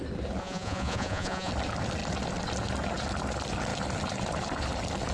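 Paksiw na bangus (milkfish in vinegar) simmering in an uncovered clay pot: a steady, crackly bubbling.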